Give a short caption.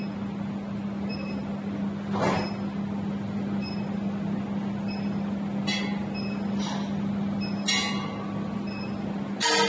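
Portable induction heater running with a steady hum while its coil heats a steel part. A few sharp clicks or knocks break in.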